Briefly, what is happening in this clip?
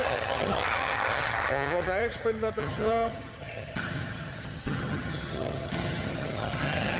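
A basketball being dribbled on a hardwood court, a run of low thuds in a large gym hall, with voices.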